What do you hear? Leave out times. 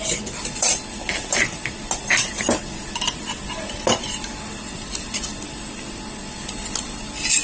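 Metal spoon clicking and tapping against a mixing bowl while curd is spooned onto marinating chicken.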